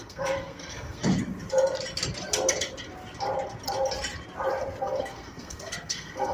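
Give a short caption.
Shelter dog eating: scattered clicks and crunches of chewing. Over them come many short, high-pitched dog cries.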